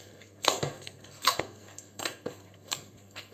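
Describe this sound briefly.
Hands kneading a large batch of bread dough in a plastic bowl: irregular slaps and thuds over a low steady hum.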